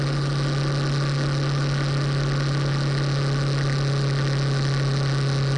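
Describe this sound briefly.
Motorcycle engine running steadily while the bike is ridden along the road, heard from a camera mounted on the bike, a constant droning note.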